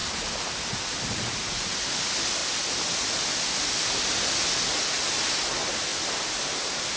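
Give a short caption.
Strong wind and ocean surf on a tropical beach: a continuous rushing hiss of wind through palm trees and breaking waves that slowly swells and fades, with low rumbles of gusting wind a few times.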